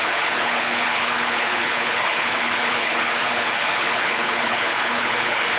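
Steady background hiss with a faint, even low hum and no distinct events.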